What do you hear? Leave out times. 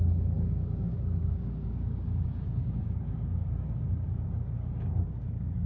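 Truck diesel engine running steadily, heard from inside the cab as a deep, even drone, with a few short knocks and rattles.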